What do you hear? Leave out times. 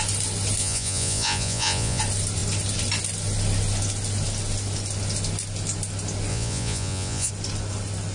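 Minced garlic and soaked dried shrimp sizzling steadily in hot oil in a honeycomb-textured wok.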